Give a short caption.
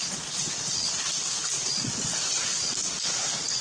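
Rustling and crackling in dry fallen leaves as macaques shift about, with a few short high chirps.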